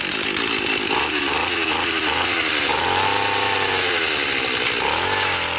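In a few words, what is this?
ice auger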